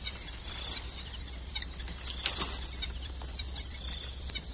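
Steady high-pitched chorus of night insects, continuous and unbroken, with a few faint ticks.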